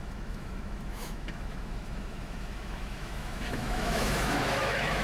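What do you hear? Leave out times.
Road noise heard from inside a moving car: a steady engine and tyre rumble.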